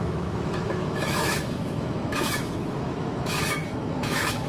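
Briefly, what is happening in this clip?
A hand tool scraping dirt and debris across a concrete sidewalk.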